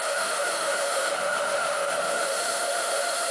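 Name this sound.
lathe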